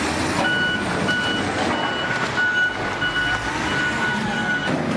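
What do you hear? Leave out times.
Heavy demolition machinery running with a steady rumbling din and occasional knocks.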